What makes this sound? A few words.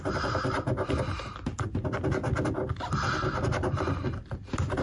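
scratchcard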